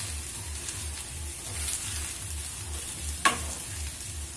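Spatula stirring sago pearls and fried vegetables in a pan over a low gas flame, with a soft sizzle of the food in the ghee. The spatula knocks once against the pan about three and a half seconds in.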